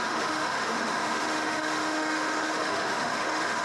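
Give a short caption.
Hoover Elite 600 upright vacuum, a 6-amp motor with a nine-blade fan and a brush roll, running steadily while it is pushed back and forth over carpet. A constant motor hum and whine over air rush.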